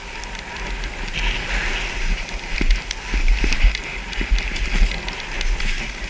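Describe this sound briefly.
Wind buffeting an action-camera microphone during a fast descent through deep powder snow.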